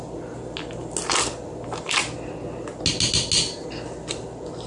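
Metal spoon scraping cream cheese from a crinkly foil wrapper and knocking against the glass blender jar as the cheese drops in. A few scattered clicks and knocks, with a quick run of taps a little past halfway.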